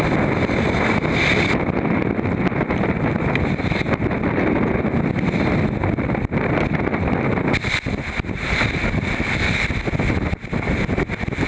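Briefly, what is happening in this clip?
Wind blasting across the microphone and water rushing past the hull of an IMOCA 60 racing yacht sailing fast in rough seas, buffeting in gusts, with a steady high whine underneath.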